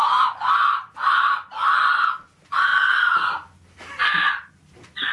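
A young man letting out a series of loud, shrill laughing shrieks, about one a second, the last few weaker.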